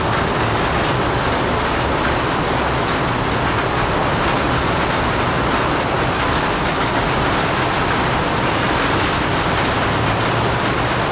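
Steady, even hiss of background noise with no distinct strokes or events.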